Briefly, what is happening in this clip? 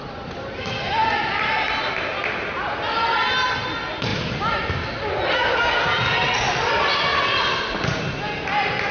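A volleyball rally in an echoing gymnasium: sharp thuds of the ball being served, passed and hit, over indistinct chatter and calls from players and spectators.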